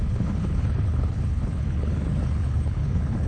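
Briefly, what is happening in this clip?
Single-seat turbine-powered experimental helicopter in steady forward flight, heard from inside the cockpit: a constant deep rotor drone with a thin, steady high whine over it.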